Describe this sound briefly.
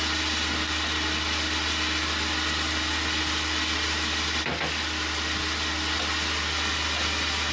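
Steady low rumble with a broad hiss and a faint constant hum, like an engine running without change.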